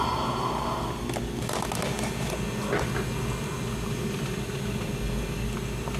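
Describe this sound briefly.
Typing on an HP computer keyboard, the keys pressed by a furry costume paw.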